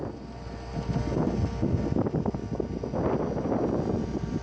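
The digger derrick truck's International DT466E diesel engine running to power the hydraulics while the boom moves, a steady hum under rough, gusting wind noise on the microphone.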